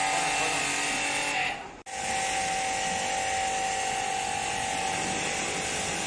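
Electric pressure washer running steadily, a motor whine over the hiss of its water jet rinsing foam off a car's bodywork. The sound fades out briefly about two seconds in, then comes straight back.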